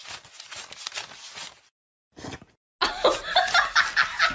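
A person laughing in a quick run of repeated pulses, starting about three seconds in. Before it there is a run of short, crisp strokes, about four a second, then a brief pause.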